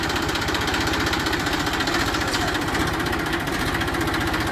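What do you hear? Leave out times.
TAFE 45DI tractor's diesel engine running steadily with a fast, even knock.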